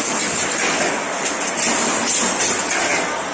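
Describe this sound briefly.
Automatic corrugated cardboard partition assembly machine running.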